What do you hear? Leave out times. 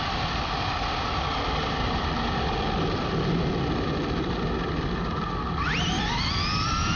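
Traxxas Slash Ultimate RC truck at full-throttle speed-run pace on a 2-cell battery, heard from a camera riding on board: a constant rush of tyres and wind under a high electric motor whine.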